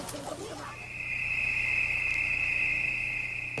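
Insects in jungle ambience, a steady high-pitched drone that sets in about a second in and holds on one pitch.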